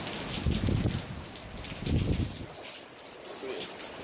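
Storm wind and rain: a steady rain hiss with two heavy gusts buffeting the microphone, about a second in and about two seconds in.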